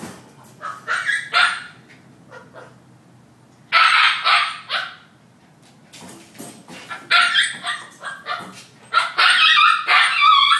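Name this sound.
dog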